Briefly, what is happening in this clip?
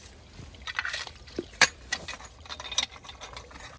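Scattered knocks and scraping of rocks and dirt as a campfire pit is dug out and ringed with stones.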